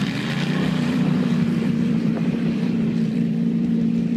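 Two hot-rod drag cars launching side by side off the start line at full throttle, their engines starting loud and sudden and then running on in a steady drone as they race away down the strip.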